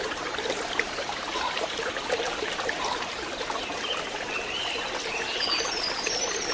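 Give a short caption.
Waterfall: a steady rush of falling water, with birds chirping now and then over it.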